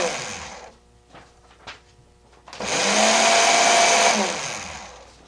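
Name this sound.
paper shredder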